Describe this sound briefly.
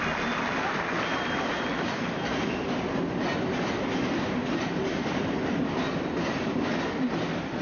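London Underground Circle Line train running, its wheels clicking and clattering over the rails in an irregular stream.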